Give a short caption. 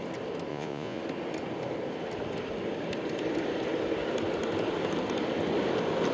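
LGB garden-scale model train running on its track: a steady rolling clatter and motor hum that grows louder as it comes near.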